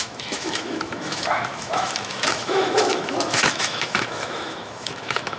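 A run of scattered knocks and clatters from handling gear, the sharpest knock about three and a half seconds in.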